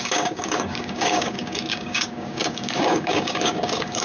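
Husqvarna chainsaw's saw chain clinking and rattling as it is worked off the guide bar and clutch sprocket by hand, a run of irregular metallic clicks.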